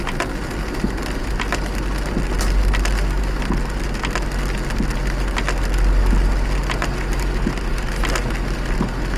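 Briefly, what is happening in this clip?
Car driving on a rain-soaked motorway, heard from inside the cabin: a steady low road rumble with tyre hiss on the wet surface, and irregular sharp ticks of rain striking the windscreen.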